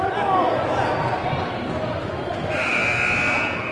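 A referee's whistle blown once, a steady shrill blast about a second long, near the end, over voices in the gym.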